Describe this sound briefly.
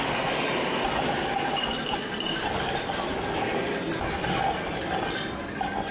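Improvised live sound-making with miked found objects: glassy clinks and small clicks over a trickling, liquid-like rustle, with a few faint steady high tones running underneath.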